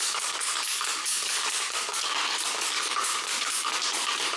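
Protein shaker bottle being shaken hard, its agitator ball knocking and the liquid sloshing inside in a rapid, even rhythm, mixing powder into water.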